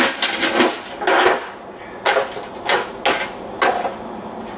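Hammer blows, about ten sharp strikes at uneven spacing, each with a short ring: a quick repair being hammered into shape.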